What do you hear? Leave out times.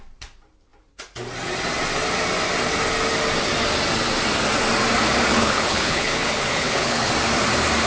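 A click.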